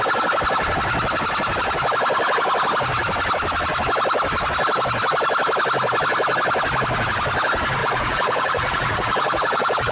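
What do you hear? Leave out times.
A loud, rapidly warbling alarm-like tone blasted through a large stack of horn loudspeakers, going on without a break, with irregular low thuds underneath.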